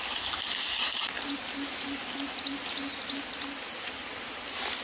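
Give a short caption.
Dry bamboo leaves and tinder crackling and crinkling in dense bursts as a small fire is lit under bamboo sticks.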